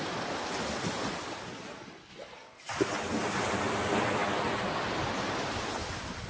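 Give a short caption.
Waves breaking and washing up a sandy beach.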